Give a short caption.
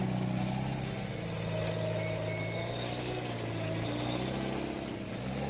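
Engines of off-road trial buggies revving up and down over and over as they are driven hard over obstacles.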